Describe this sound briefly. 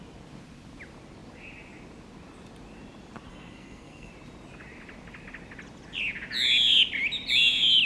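Chinese hwamei singing: loud, fast runs of rising and falling whistled notes in three bouts.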